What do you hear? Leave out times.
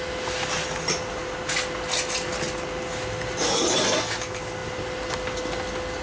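Plasma cutter on a car's suspension arm.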